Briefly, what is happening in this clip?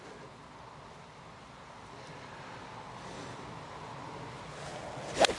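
A two iron striking a golf ball cleanly off fairway turf.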